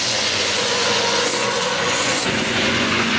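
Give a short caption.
Racing trucks' turbodiesel engines running at speed as the trucks pass.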